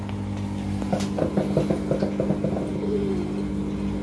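Steady low electrical hum from running aquarium equipment, with a quick run of about a dozen short soft pulses from about one to three seconds in.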